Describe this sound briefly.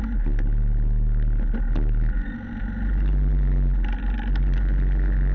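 2007 Yamaha Wolverine ATV's engine running and being throttled up and down in repeated bursts while it pushes snow with a front plow blade, heard as a heavy rumble through a camera mounted on the machine.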